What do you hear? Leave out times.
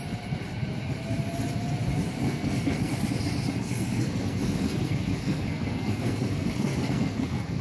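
SEPTA electric commuter train rolling past close by: a rumble that grows louder.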